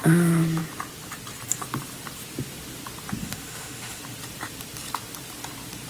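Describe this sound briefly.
Light, scattered clicks and taps of small objects being handled.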